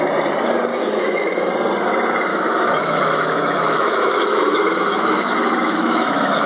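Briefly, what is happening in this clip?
Radio-controlled Leopard 1 model tanks driving, a steady mechanical running noise from their drive and tracks that grows stronger as the lead tank comes close.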